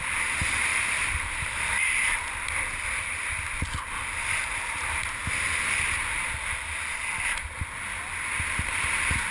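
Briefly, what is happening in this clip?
Skis hissing through deep powder snow on a fast downhill run, mixed with a steady low rumble of wind buffeting a helmet-mounted action camera.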